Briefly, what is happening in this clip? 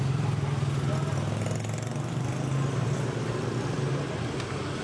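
Steady roadside traffic noise with indistinct voices mixed in.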